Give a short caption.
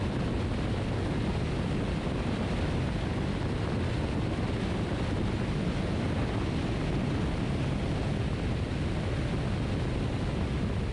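Steady road and wind noise from a car driving along a highway: an even rush, strongest in the low end, that holds at one level throughout.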